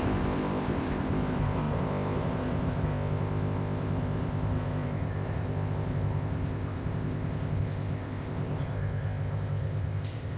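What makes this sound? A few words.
subway train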